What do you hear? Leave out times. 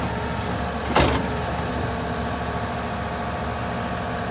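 Volvo EC380EL hydraulic excavator's six-cylinder diesel engine running steadily, with a whine from the hydraulics that shifts slightly in pitch as the boom and arm move.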